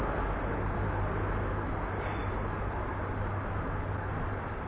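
Diesel locomotive of an arriving passenger train running past close by, a loud, steady low rumble.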